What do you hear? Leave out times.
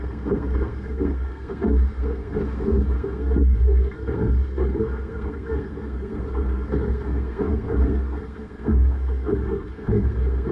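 Water rushing and slapping along a Laser dinghy's hull as it sails through chop, with gusty wind rumbling on the microphone and frequent small knocks from the waves. The sound is dull and low, with little high end.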